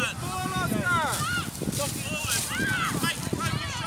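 Overlapping distant shouts and calls of young footballers and touchline spectators across an open grass pitch, high-pitched and arching, over a steady low rumble.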